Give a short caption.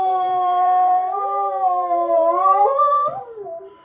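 Canine howling, several voices overlapping.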